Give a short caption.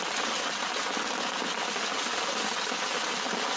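Steady rain falling on the leaves and blossoms of a flowering shrub: a dense, even hiss of countless small drops tapping on wet foliage.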